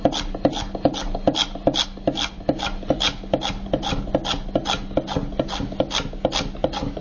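Dalstrong Omega kiritsuke chef's knife chopping a celery stalk on a wooden cutting board in a rocking chop: a steady run of crisp cuts, about two to three a second, each one the blade crunching through the celery and tapping the board.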